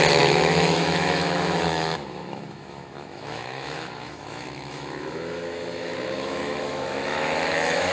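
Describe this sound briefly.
Several racing quad ATVs' engines revving through the turns of a dirt oval, their pitch rising and falling as they accelerate and back off.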